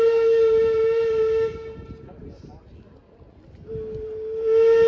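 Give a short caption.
Steam whistle of the paddle steamer Waverley sounding three blasts at one steady pitch.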